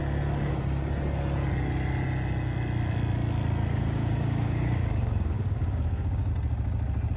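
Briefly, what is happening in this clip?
ATV engine running under way.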